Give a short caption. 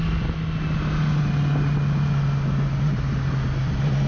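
Yamaha R6 inline-four engine heard from onboard while riding, its note rising and falling with the throttle through a run of bends, over a steady low rumble.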